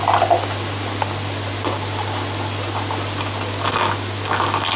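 A steady low hum, with faint scrapes and light clicks from a wooden spoon working jaggery syrup out of a steel pan into a glass jug.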